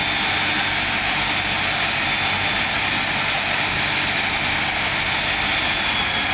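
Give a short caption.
A heavy engine running steadily at an unchanging pitch, with a dense steady hiss over it.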